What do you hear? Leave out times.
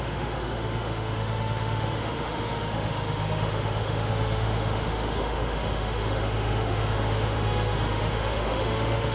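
Cummins diesel of a 1980 Versatile 875 four-wheel-drive tractor running as the tractor moves slowly, a steady low drone.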